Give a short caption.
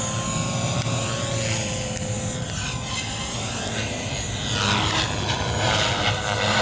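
Gaui X3 electric RC helicopter spooling up.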